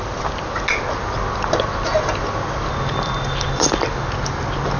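Close-up eating-by-hand sounds: chewing and wet mouth noises as fingers wipe the last food off a stainless steel plate and are licked, with a sharp smack about a second in and two more near four seconds.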